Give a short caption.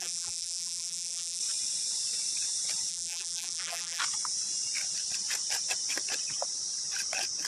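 Steady high-pitched insect chorus, with scattered clicks and scrapes from a trowel and hands working wet cement onto a cement flowerpot.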